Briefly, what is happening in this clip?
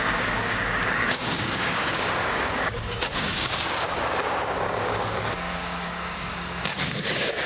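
Armoured tracked vehicles with their engines running, mixed with gunfire and blasts.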